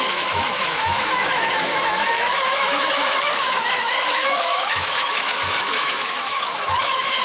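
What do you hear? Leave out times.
Electric RC racing boats running at speed on the water. Their motors make a steady high whine that wavers slightly in pitch over a hiss of spray, with a few soft low bumps.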